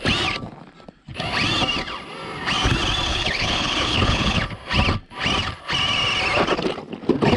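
Battery-powered electric ice auger reopening an old hole in the ice: the motor whines in several bursts of about one to two seconds, its pitch dipping as the blades bite and rising again as they free up.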